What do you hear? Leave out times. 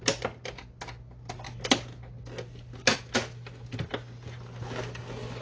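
Plastic snap clips of a printer's side cover clicking and snapping as they are pried loose with a screwdriver.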